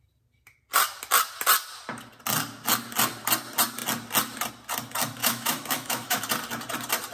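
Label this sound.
razor blade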